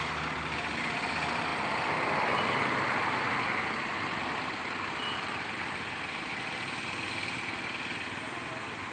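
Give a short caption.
Road traffic.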